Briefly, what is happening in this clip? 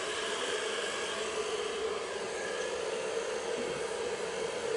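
Hand-held hair dryer running steadily, blowing air over a wet watercolour painting to dry it: an even rush of air with a steady hum.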